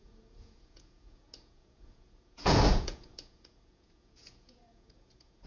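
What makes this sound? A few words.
handling noise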